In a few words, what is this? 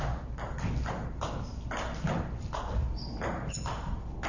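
table tennis ball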